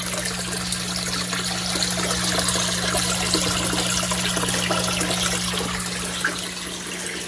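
A stream of water from a hose pouring into a tub of standing water, a steady splashing and bubbling. A steady low hum runs underneath.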